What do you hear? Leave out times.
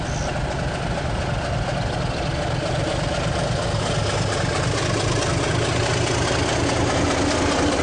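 A mainline diesel locomotive hauling coaches.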